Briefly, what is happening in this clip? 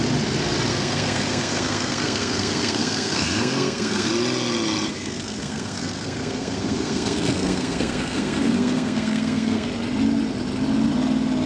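Race car engines (a Porsche 935 and GT3 race cars) running at low speed as the cars drive slowly past one after another, with throttle blips that make the pitch rise and fall.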